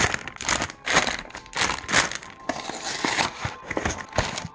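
Plastic snack packaging crinkling and rustling in irregular bursts, a few per second.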